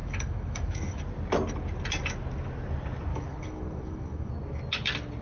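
Scattered metal clicks and clinks of bolt hardware being fitted to the mount of an electric trailer tongue jack: a few sharp taps spread out, with two close together near the end, over a low background rumble.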